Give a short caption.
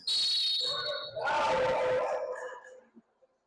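Voices calling out loudly in several stretches over a basketball game, with a basketball bouncing on the gym floor.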